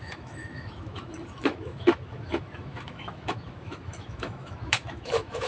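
Close-up eating sounds of a person chewing a mouthful of rice and karedok with the mouth: scattered wet lip-smacks and mouth clicks, growing busier about four and a half seconds in.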